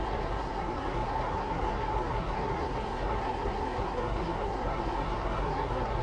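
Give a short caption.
T-Max 4x4 portable air compressor running steadily, pumping air into an off-road tyre through its hose as the pressure climbs, with the vehicle's engine idling underneath. The compressor's hum holds one even pitch throughout.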